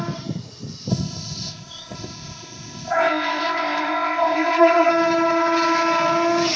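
Horn of a WAP-7 electric locomotive: a blast of about a second, then after a gap of a few seconds a long, steady blast as the train comes close. Beneath it, the train rumbles and clicks along the rails.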